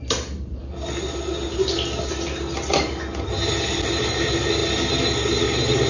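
Water running from a bathroom tap into a basin, starting about a second in and holding steady, with a couple of light clicks.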